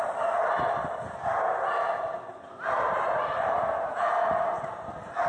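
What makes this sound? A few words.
dog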